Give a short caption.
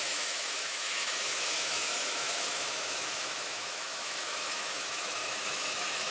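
Cold water hitting pearl barley freshly toasted in hot oil in a stainless pot.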